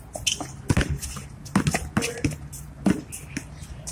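A basketball bouncing on an outdoor hard court: a few irregularly spaced thumps, the loudest about a second in.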